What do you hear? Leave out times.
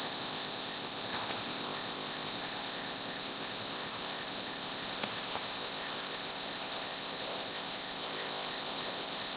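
Steady, high-pitched chorus of insects, such as crickets, on a summer evening, with a few faint small splashes as fish rise to take food at the water's surface.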